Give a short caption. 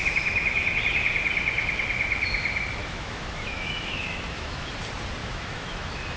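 Early-morning forest birdsong: several birds calling.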